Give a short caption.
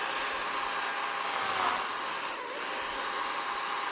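DeWalt battery-powered chainsaw running and cutting through a downed log: four runs of steady electric motor whine, each stopping briefly before the next cut.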